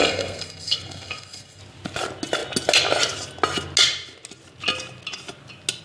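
A steel bowl clinking and knocking against the rim of a pressure cooker as chopped vegetables are tipped and pushed into it. The knocks are scattered and irregular, with the sharpest about three and a half seconds in.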